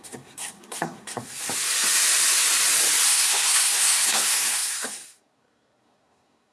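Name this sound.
frying pan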